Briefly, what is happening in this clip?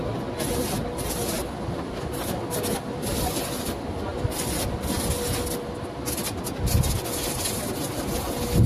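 Electric welding arc crackling and hissing in short irregular runs, stopping and starting, while a steel-tube frame is tack-welded, over a faint steady hum.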